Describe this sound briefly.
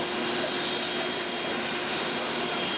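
Antonov An-225 Mriya's six turbofan jet engines running steadily as the aircraft taxis: a dense, even rush of engine noise with a steady high whine and a lower hum.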